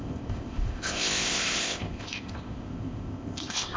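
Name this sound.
water tap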